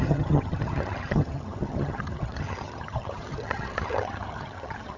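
Small irregular water splashes and lapping at the surface, with some wind on the microphone.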